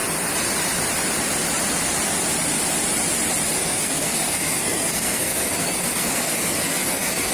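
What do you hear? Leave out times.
A waterfall on a small river, with water pouring over rock ledges into a pool, gives a loud, steady rushing.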